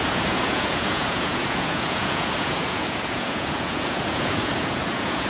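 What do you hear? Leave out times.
Surf breaking on a sandy beach.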